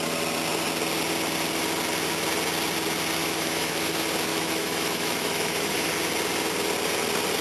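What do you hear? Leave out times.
Light aircraft's engine and propeller droning steadily in cruise, heard from inside the cabin, with a constant pitch throughout.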